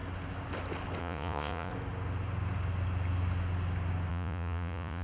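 A motor running steadily in the background with a low, even hum that swells a little in the middle, and a couple of faint clicks about a half and one and a half seconds in.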